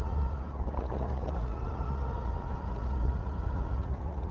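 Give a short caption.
Electric bike ridden fast over a rough dirt trail: a steady motor whine over a heavy low rumble of wind and tyres, with a few sharp knocks from bumps.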